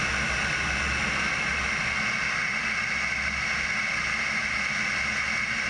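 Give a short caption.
Turbine engine of a CARF Viper model jet running steadily in flight, a constant whine over rushing air, heard from a camera on the fuselage belly near the tail.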